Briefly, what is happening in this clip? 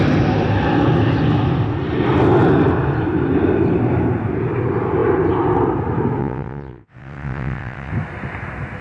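Airliner flying low overhead.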